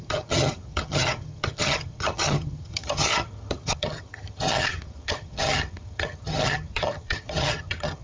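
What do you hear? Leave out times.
Flat hand file rasping back and forth across the rusted top plate of an antique lighter, one scrape per stroke.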